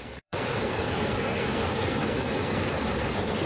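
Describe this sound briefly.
Steady rushing of a small waterfall pouring into a pool.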